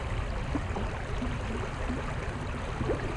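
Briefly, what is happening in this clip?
Shallow creek flowing over a rocky riffle: a faint, steady rush of running water.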